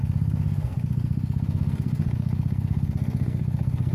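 A 1970 Sears Suburban lawn tractor's 16 hp Tecumseh OH160 single-cylinder engine runs steadily with a fast, even exhaust beat. There is a brief dip in its note about a second in.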